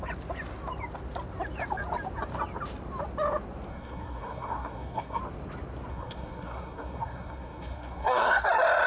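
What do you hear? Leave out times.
A free-ranging flock of chickens: hens clucking on and off and chicks peeping.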